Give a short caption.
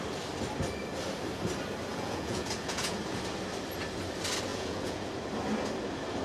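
Engineering freight train passing: the wagons' wheels rumble and click over the rail joints.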